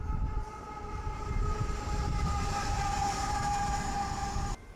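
Union Pacific freight train's open-top freight cars rolling past, a low rumble with rhythmic wheel thumps and a steady high whine over it. It cuts off suddenly near the end.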